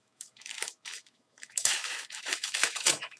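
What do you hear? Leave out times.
A small bubble-wrap packet being slit with a knife and torn open by hand, crinkling and ripping.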